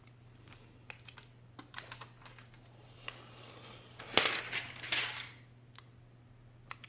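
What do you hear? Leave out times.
A thin plastic-and-glass tablet touch-screen digitizer panel being handled: scattered light clicks and taps.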